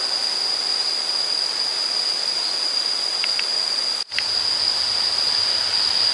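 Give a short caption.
A steady high-pitched insect drone over the faint running noise of a distant train.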